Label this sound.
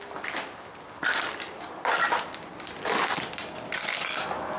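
footsteps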